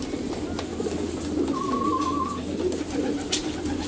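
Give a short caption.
A crowd of racing pigeons cooing together, a continuous wavering murmur, with scattered light clicks and taps.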